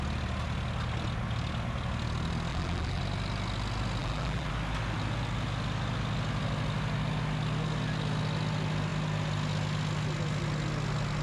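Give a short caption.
Several diesel tractor engines, the stuck Sonalika DI 750's among them, running hard under heavy load as they strain to free a loaded trailer from mud. The engine note holds steady.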